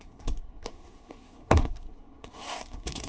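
Two dull thumps of cardboard boxes being handled on a table, the louder one about one and a half seconds in. Near the end comes the crinkle and crackle of plastic shrink-wrap on a trading-card hobby box being handled.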